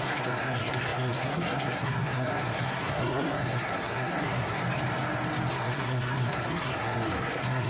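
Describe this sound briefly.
Kitchen tap running steadily into the sink as vegetables are rinsed under it, over the steady noise of a glass electric kettle heating water.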